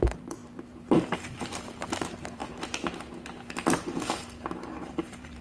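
Mylar foil pinwheel blades crinkling as they are bent and pushed onto the centre pin, with scattered small clicks and crackles. A single sharp knock, the loudest sound, comes about a third of half a second in.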